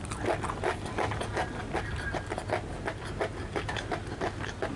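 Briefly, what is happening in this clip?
Close-miked chewing of crunchy fried popcorn chicken, a quick run of small crunches.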